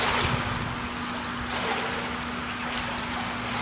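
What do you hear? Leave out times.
Water splashing and lapping as a swimmer kicks and strokes on her back in a pool.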